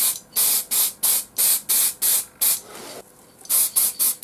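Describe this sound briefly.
Hand sanding of a vintage ignition coil's body.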